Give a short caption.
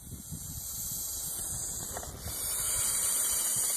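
Agitated gopher snake hissing defensively.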